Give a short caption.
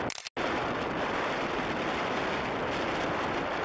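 Storm wind blowing hard across the microphone.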